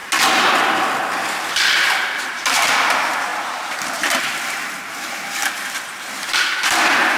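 Skateboards on a concrete floor: about seven sharp cracks of boards being popped and landing on flatground tricks, with wheels rolling on the concrete between them. Each crack echoes in the bare concrete parking garage.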